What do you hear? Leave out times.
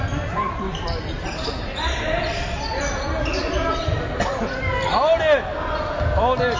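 A basketball bouncing on a hardwood gym floor during live play, with many quick knocks, mixed with shouting from players and spectators across a large gym.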